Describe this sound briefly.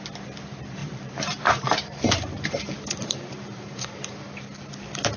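Handling noise of hands pressing and smoothing vinyl wrap onto a tennis racket frame: scattered clicks, taps and light rustles.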